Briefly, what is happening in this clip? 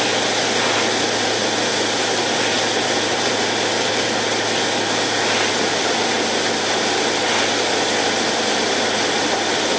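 Subaru car-engine conversion and propeller of a Zenair CH 701 light aircraft, heard inside the cockpit as a steady loud drone on the landing approach.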